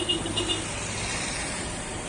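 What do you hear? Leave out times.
Car horns honking from a slow-moving vehicle convoy, some held and some pulsed.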